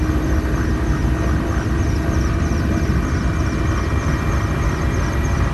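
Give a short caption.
Russian-built helicopter heard from inside the cockpit.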